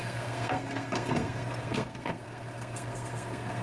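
Excalibur food dehydrator's fan running with a steady hum, with a handful of sharp knocks and clicks in the first couple of seconds as its trays are handled.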